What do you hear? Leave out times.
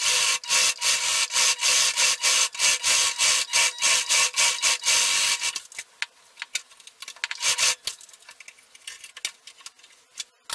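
Singer domestic sewing machine sewing a zigzag stitch.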